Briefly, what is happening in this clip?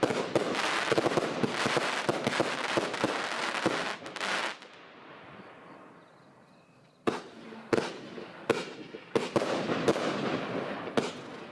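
High Kick consumer fireworks cake (multi-shot battery) firing a rapid string of shots and bursts.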